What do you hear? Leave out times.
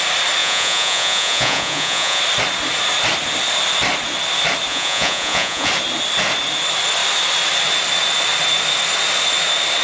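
Jet engines of two jet trucks running loud at the drag strip start line, with a steady high whine. Rapid irregular crackling runs through the first two-thirds.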